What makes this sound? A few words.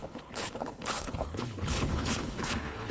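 ratchet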